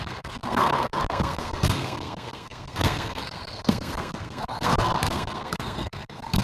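Racquetball rally: the hollow rubber ball repeatedly popping off racquets and the court walls, the hits echoing in the enclosed court.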